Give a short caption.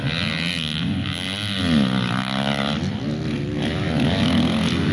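Several motocross dirt bikes racing, their engines revving up and down through the gears, the rising and falling pitches of more than one bike overlapping.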